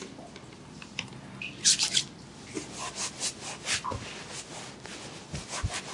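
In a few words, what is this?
spray bottle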